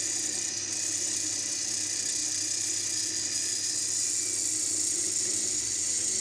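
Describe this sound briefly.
Angle grinder running steadily with a high whine as the drive motor of a homemade wood lathe, while a hand-held turning chisel cuts into the spinning wooden blank.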